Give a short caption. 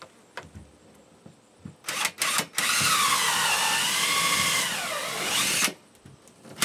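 Cordless drill with a hole saw cutting through a freezer's back wall, run in bursts. A couple of quick blips.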